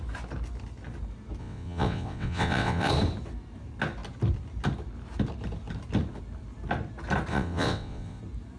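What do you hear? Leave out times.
Plastic retaining clips of a 2014 Chevrolet Corvette door panel popping and knocking as the panel is pried away from the door with a plastic panel popper. An irregular string of sharp clicks and knocks.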